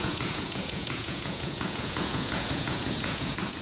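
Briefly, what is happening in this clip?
Speed jump rope on a wooden floor: the rope ticking and the jumper's shoes tapping in a rapid, even rhythm.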